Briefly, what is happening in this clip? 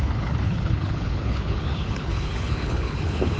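Steady low rumble of road traffic and vehicle engines, with no single distinct event standing out.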